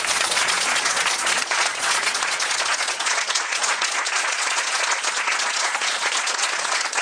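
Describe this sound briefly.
Theatre audience applauding: dense, steady clapping from a room full of people, kept up without a break.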